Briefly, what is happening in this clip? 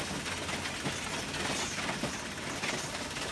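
Giporec Giga 150 rubble-processing machine at work: stones and concrete chunks clatter and knock constantly over its steel deck, over the steady drone of the running machine.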